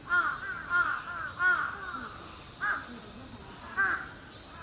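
Crows cawing: a quick run of caws in the first two seconds, then single caws about three and four seconds in.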